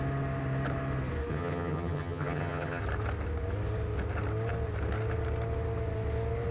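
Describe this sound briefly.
Snowmobile engine running steadily under way, its pitch shifting a few times.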